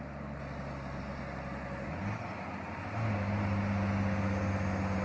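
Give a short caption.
Diesel engine of a loaded log truck running under load as it comes closer, getting louder.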